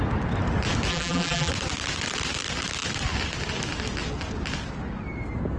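A firework crackling: a rapid, dense run of sharp pops that starts about half a second in, is loudest in the middle, and thins out and stops a little before the end.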